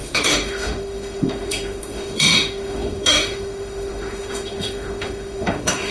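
Dishes and cutlery clinking: a handful of separate knocks and clinks, the loudest about two seconds in, over a faint steady hum.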